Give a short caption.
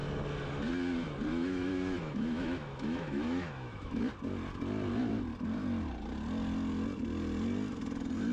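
KTM 300 XC two-stroke dirt bike engine under load, revving up and down again and again as the throttle is opened and closed.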